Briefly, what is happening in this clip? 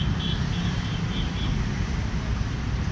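Street traffic noise: a steady low rumble of road vehicles.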